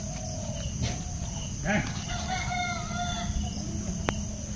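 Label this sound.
rooster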